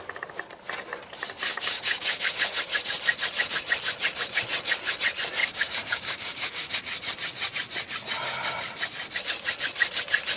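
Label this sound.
fire drill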